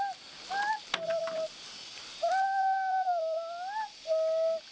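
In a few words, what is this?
animal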